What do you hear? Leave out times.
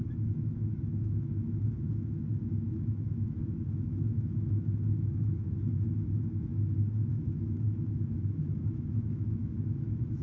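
Steady low cabin rumble inside a Boeing 777-200ER on its approach descent: engine and airflow noise heard from a window seat over the wing.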